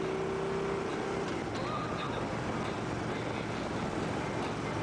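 Steady wind rush over the microphone on a moving Harley-Davidson Ultra Classic touring motorcycle, with its V-twin engine running steadily underneath.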